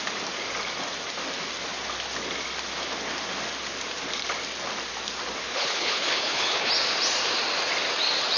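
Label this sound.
rain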